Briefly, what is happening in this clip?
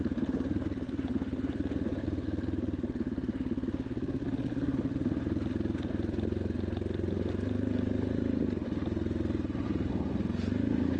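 KTM 500 XCF-W dirt bike's single-cylinder four-stroke engine running under way, the revs rising and falling continuously as the throttle is worked.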